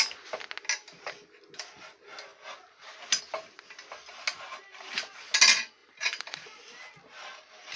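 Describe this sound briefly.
Homemade pipe bender being worked by hand: steady metal clicks, knocks and rubbing from its frame and lever.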